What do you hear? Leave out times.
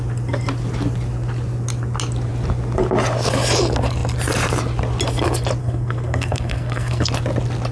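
Two children eating noodles and chicken close to clip-on microphones: chewing and biting, now and then a longer slurp, and chopsticks clicking against plates and bowls in quick, irregular ticks, over a steady low hum.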